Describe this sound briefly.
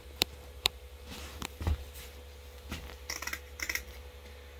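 Scissors snipping.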